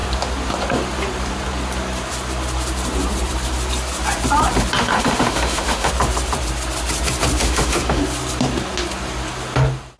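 A Knorr Aromat seasoning shaker shaken over a pot of mashed potatoes, giving soft clicks and rattles in a cluster about halfway through. Near the end comes a knock as it is set down, all over a low steady hum.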